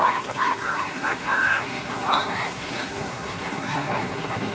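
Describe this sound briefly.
Indistinct calls and shouts from several players and spectators around a field hockey pitch, over a steady low rumble of wind on the microphone.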